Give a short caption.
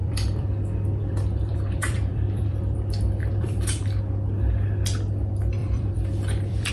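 Spoon and fork clicking and scraping against ceramic bowls and a plate during a meal, with chewing between the clicks. A steady low hum runs underneath.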